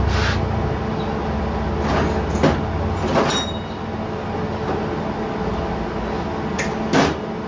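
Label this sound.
metal handling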